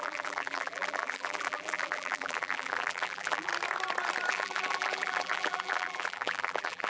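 Crowd applauding: many hands clapping, dense and uneven, with a few voices calling out over it about halfway through.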